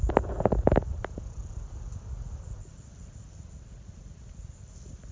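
Footsteps crunching through dry grass and brush with rustling, stopping about a second in; then insects chirping in a steady, pulsing high-pitched drone.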